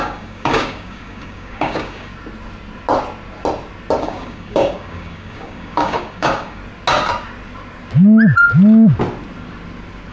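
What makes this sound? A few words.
wok and spatula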